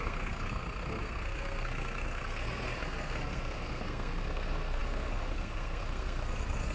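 Steady engine and street-traffic noise of a moving double-decker tour bus, heard from its open top deck.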